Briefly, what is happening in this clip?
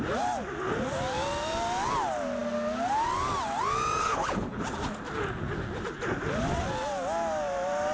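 A 5-inch FPV freestyle quadcopter's brushless motors and propellers whining, the pitch rising and falling again and again as the throttle is punched and eased, with rushing air underneath.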